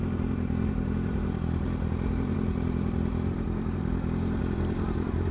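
Kawasaki sport bike's engine running steadily at low revs, its note holding an even pitch as the bike rolls slowly.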